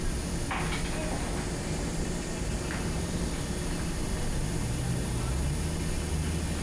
芭崎瞭望台, Fengbin Township - Tourists Recreation Area
In a small Tourists Recreation Area, Cicadas sound, Very hot days